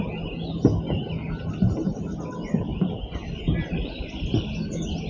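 Many songbirds chirping and singing over one another, busiest near the end, with soft, irregular thuds of footsteps on a wooden boardwalk.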